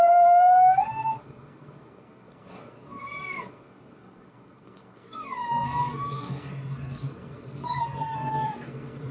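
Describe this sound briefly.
Jack Russell terrier howling, about five long howls that rise in pitch, set off by a recording of its own crying played back to it. Short, high-pitched falling whines from the playback come and go throughout.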